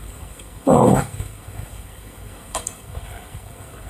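A brief vocal sound about a second in, then two quick computer-mouse clicks close together near the end, otherwise near quiet.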